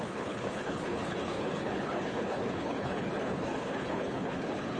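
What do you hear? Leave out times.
Freight cars rolling past close by: steel wheels of tank cars, boxcars and hoppers clicking over rail joints in a steady clickety-clack, over the continuous running noise of the train.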